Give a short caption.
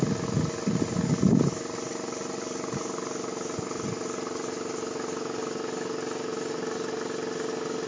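Model V4 double-acting oscillating steam engine running on compressed air.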